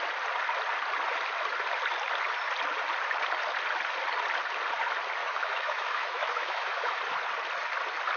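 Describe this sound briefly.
Shallow woodland stream flowing over stones: a steady rush of running water, light in the low end.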